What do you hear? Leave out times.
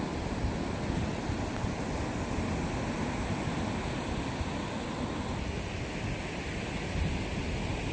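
Steady noise of sea surf and wind on a beach, with wind rumbling on the microphone.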